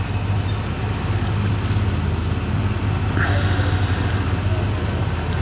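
A hooked pick tool clicking and scraping faintly against metal as it works the crankshaft position sensor's O-ring out of the iron engine block, over a steady low background hum.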